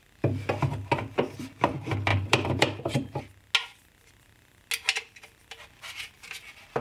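A shelf-pin drilling jig and a metal shelf pin being handled against a wooden cabinet side, setting the pin in the drilled hole to hold the jig: irregular clicks, taps and rubbing, densest from about half a second in to about three and a half seconds in, with a few scattered clicks after.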